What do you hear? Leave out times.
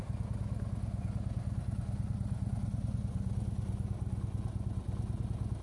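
2011 Harley-Davidson Ultra Classic's air-cooled V-twin engine idling steadily, with no revving.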